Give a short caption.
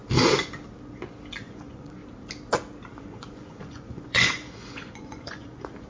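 A toddler's green plastic spoon and fingers knocking and scraping in a stainless steel bowl: scattered sharp clinks.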